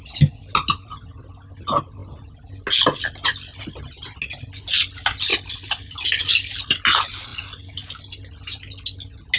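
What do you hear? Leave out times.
Close-up handling noise from unpacking a cardboard box: a plastic sleeve and paper crinkling and rustling, with irregular sharp taps and clicks as items are moved and lifted out. A faint steady low hum sits underneath.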